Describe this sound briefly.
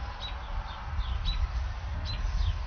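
A folded paper towel gripped in tongs being rubbed across a hot steel griddle top, spreading grease to season it. Birds chirp over and over, and a steady low rumble runs underneath.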